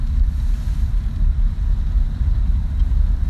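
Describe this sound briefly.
Low, steady rumble of a moving chase vehicle, mixed with wind buffeting the microphone.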